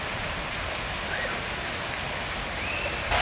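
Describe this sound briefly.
Fountain jets splashing into a stone basin, a steady rushing spray of falling water.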